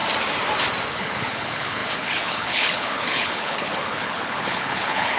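Large steel knife cutting into a peeled pineapple in a run of short, crisp strokes, about two a second, as the eyes are carved out in grooves. Steady street traffic noise underneath.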